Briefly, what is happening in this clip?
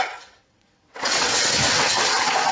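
A metal fireplace screen pulled over by a cat.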